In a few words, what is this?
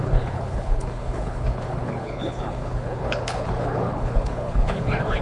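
basketball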